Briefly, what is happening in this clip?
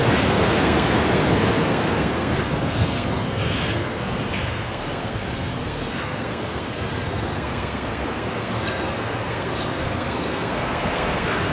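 Steady wash of sea surf with birds calling over it.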